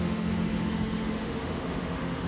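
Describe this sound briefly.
A Class 166 diesel multiple unit departs, its diesel engine drone steady and slowly fading as the train draws away.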